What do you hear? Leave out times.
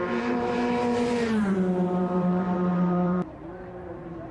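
Racing motorcycles passing at full speed one after another, high-revving engines each dropping sharply in pitch as the bike goes by, about six passes in all.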